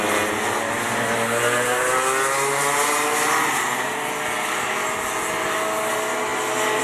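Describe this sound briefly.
Several small two-stroke kart engines racing, their notes rising and falling in pitch as the karts accelerate and lift off through the corners.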